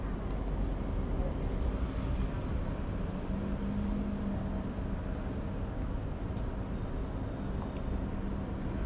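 Steady outdoor street noise: a continuous traffic rumble with a steady low hum, and one brief knock just after the start.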